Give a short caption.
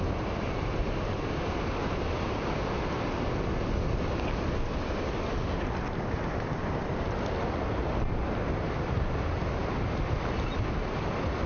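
Steady wind rumbling on the microphone over the wash of sea waves breaking against rocky cliffs.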